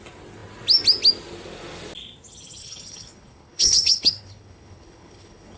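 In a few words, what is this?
songbird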